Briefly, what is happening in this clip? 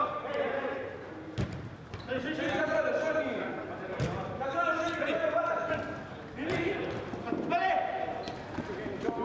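Players' voices shouting and calling during an indoor five-a-side football match in a large hall, with several sharp thuds of the ball being kicked.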